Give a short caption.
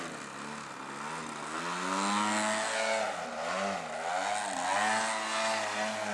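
Extreme Flight Extra aerobatic RC plane's engine and propeller, the pitch repeatedly swooping up and down as the throttle is worked through 3D manoeuvres.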